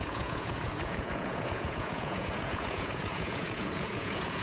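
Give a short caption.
Lego train's small electric motor running steadily, heard up close, with the quick even clatter of plastic wheels on plastic track and a few sharper clicks over the rail joints.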